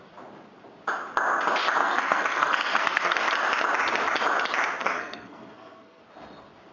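Audience applauding: it starts abruptly about half a second in, holds for about four seconds, then dies away.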